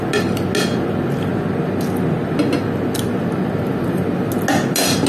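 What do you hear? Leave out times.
Metal fork and spoon scraping and clinking against a plate as the last scraps of fried noodles are gathered up. Irregular sharp clinks and short scrapes.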